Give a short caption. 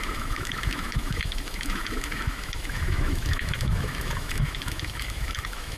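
Underwater sound picked up by a submerged camera: a low rumble of moving water with scattered sharp clicks and crackles at irregular moments.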